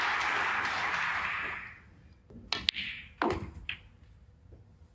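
Arena audience applauding, dying away about two seconds in, followed by a few sharp clicks and knocks.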